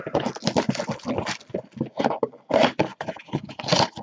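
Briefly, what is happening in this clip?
Cardboard mega box and foil trading-card packs handled and stacked: irregular knocks and clicks.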